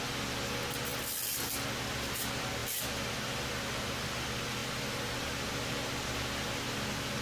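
Three short hissing spray bursts: one about half a second long a little over half a second in, a brief one just after, and a sharp short puff about two and a half seconds in, over a steady low background hum.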